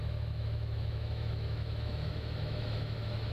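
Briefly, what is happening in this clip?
Boat engines running at speed.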